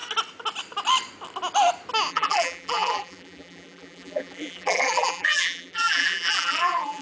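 Baby laughing in short, high-pitched bursts, with a pause of a second or two midway before the laughter starts again.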